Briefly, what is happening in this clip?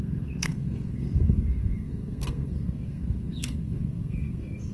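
A man chewing a mouthful of cooked duck egg.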